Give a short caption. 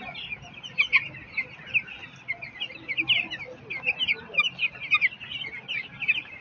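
A pen full of young broiler chicks peeping constantly, many short high chirps overlapping without a break.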